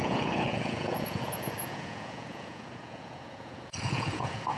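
Motorcycle riding noise on a helmet-mounted mic: wind rush over the KTM RC390's single-cylinder engine, gradually fading over about four seconds as the bike eases off. Near the end it cuts to a quieter stretch.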